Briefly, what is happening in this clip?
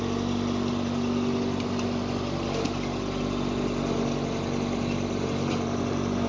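An engine runs steadily with an even, unchanging hum.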